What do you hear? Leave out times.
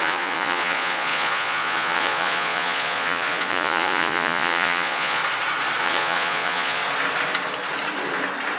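Lionel O-gauge model train rolling along FasTrack, a steady running noise with no break.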